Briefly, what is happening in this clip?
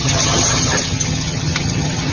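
Portobello mushrooms and red and yellow bell peppers sizzling steadily in olive oil in a sauté pan over a gas burner, with a steady low hum beneath.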